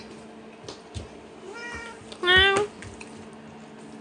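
Ginger tabby cat meowing twice, a faint short meow followed by a louder one.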